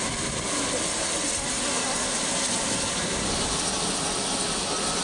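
A steady hiss at a standing cogwheel steam locomotive, BFD 9, with steam up while its tank is filled through a water crane hose.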